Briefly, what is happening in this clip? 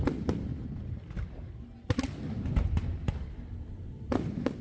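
Aerial fireworks display going off: a dense run of sharp bangs, often several close together, over a steady low rumble.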